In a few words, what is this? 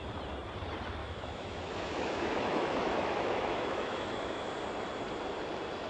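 ocean waves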